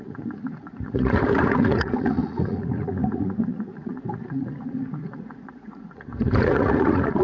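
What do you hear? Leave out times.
Scuba diver's regulator breathing heard underwater.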